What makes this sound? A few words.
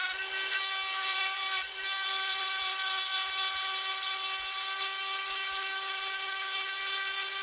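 rotary tool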